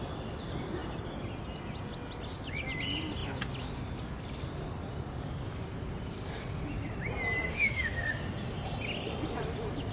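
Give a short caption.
Rose-ringed parakeets calling: many short calls that slide up and down in pitch, scattered throughout and sometimes overlapping, over a steady low background rumble.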